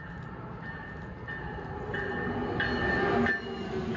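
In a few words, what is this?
passenger train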